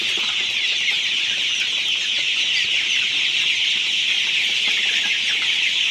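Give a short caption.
Hundreds of young Golden Misri chickens in a crowded flock all peeping and cheeping at once, a steady, high-pitched din without a break.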